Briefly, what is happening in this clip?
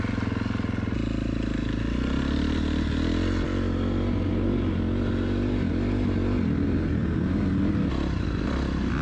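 KTM four-stroke single-cylinder motocross bike ridden hard over a dirt supercross track, the engine revving up and down as the throttle is worked through the jumps, heard up close from a camera on the bike.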